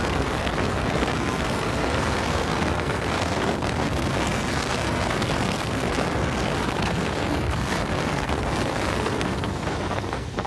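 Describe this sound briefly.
Wind rushing over the microphone of a phone held on a moving motorcycle, loud and steady, with the motorcycle's engine running underneath.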